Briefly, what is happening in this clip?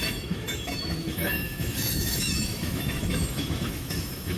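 Freight train tank cars rolling past: a steady low rumble of steel wheels on rail, with repeated clicks as the wheels cross rail joints.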